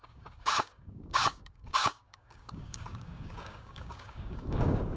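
Airsoft rifle firing four single shots, about two-thirds of a second apart. Then, from about halfway through, a growing rush of wind noise and movement on the microphone.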